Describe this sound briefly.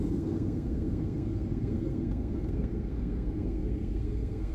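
A steady, loud low rumble inside a jet airliner's cabin during the landing rollout, as the plane slows along the runway with its spoilers up.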